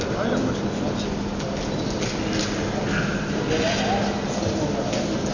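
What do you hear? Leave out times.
Indistinct voices murmuring around a meeting hall over a steady low hum.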